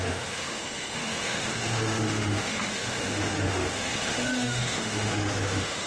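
Jeweller's pendant drill (flex-shaft handpiece) running a Tripoli-charged bristle brush against the inside of a wedding band to polish it. The motor's whine rises and falls as the speed changes, with one sharp tick near the middle.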